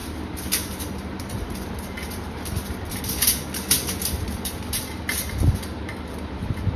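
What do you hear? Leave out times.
Stainless steel dish rack parts clicking and clinking as a hook plate is held against an upright and a screw is fitted by hand.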